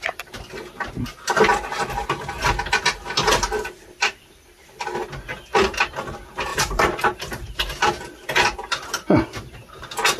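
Clicks and small knocks from the key and switches in a John Deere 410E backhoe cab, with no cranking or engine sound at all: the machine is dead and won't even power on, despite a newly fitted starter.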